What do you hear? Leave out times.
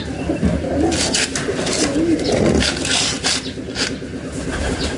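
Doves cooing repeatedly, with sharp metal clicks and clinks from a wrench and the small steel parts of a Kubota ER50 diesel's fuel injection pump being worked loose by hand.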